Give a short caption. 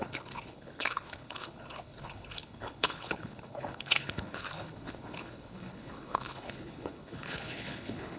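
Close-miked biting and chewing of cheese pizza with a crisp, browned crust: repeated crunches and wet mouth clicks.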